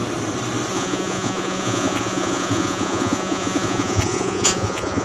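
Steady drone of heavy diesel machinery running, with a few sharp clicks about four and a half seconds in.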